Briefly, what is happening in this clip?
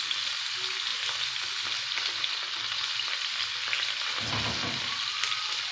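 Chopped turkey sizzling steadily in oil and butter in a glass frying pan.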